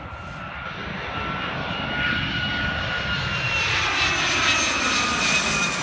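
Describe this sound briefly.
Boeing 757 jet airliner passing low overhead on final approach with its gear down.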